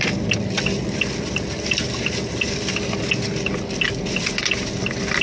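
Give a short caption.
People chewing mango with their lips smacking, heard as a string of small, irregular clicks, with the clear plastic bags that hold the fruit rustling now and then.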